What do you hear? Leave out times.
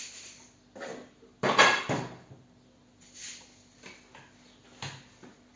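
Wooden rolling pin bumping and rolling over dough on a wooden pastry board: a few scattered knocks and rubs.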